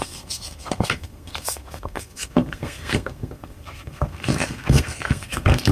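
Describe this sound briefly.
A sheet of paper being folded and creased by hand: irregular rustling, crinkling and scraping, coming in bursts with short pauses between.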